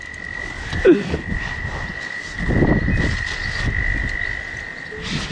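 A hooked northern pike splashing and thrashing at the water's surface beside the canoe for about a second and a half midway, between short low croaking calls at the start, about a second in, and near the end.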